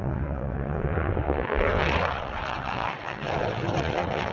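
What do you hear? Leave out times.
Blue Angels F/A-18 Super Hornet fighter jet making a low pass.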